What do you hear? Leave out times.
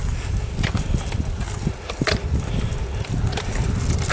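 Low rumbling handling noise on a phone's microphone, with scattered sharp clicks and crunches throughout.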